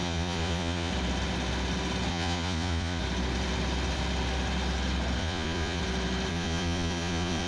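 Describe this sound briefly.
Bobcat T590 tracked skid steer loader running steadily while it drives and turns with its bucket raised, with a few short knocks along the way.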